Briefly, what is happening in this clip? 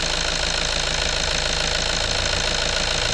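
Car diesel engine idling steadily with a knocking clatter.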